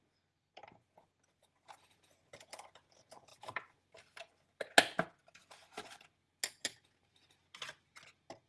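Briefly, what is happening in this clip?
Irregular taps, clicks and short crinkles of packaging being handled and opened by hand.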